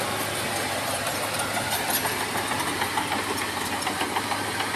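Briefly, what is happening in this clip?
Diesel engines of heavy earthmoving machinery, a crawler bulldozer and dump trucks, running steadily under load.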